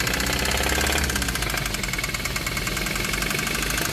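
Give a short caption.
2017 Hyundai Kona's 1.6 T-GDI turbocharged gasoline engine running with a loud, rapid 'tak-tak-tak' clatter that sounds like a diesel. The owner takes it for a fault and links it to neglected engine oil changes.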